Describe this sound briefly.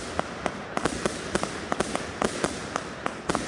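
Consumer aerial fireworks firing in rapid succession.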